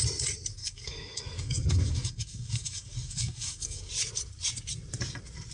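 Plastic back nut being screwed by hand onto the threaded body of a panel-mount socket in a plastic switch panel. Faint, irregular clicks and scrapes of plastic on plastic.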